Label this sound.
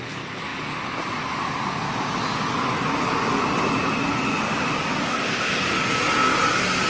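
machine noise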